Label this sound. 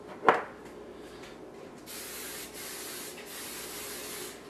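spray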